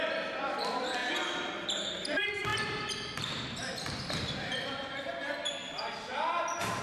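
Game sounds of indoor basketball in a gym hall: a basketball bouncing on the hardwood floor, sneakers squeaking and players' voices calling out.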